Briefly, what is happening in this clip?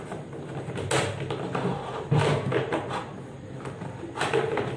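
Irregular light clicks and rustles of insulated electrical wire being pulled through PVC conduit and handled in plastic mounting boxes.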